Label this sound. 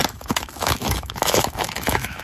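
foil wrapper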